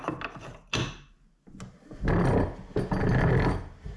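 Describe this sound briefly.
Wooden bass bar blank being knocked and rubbed against a wooden workbench.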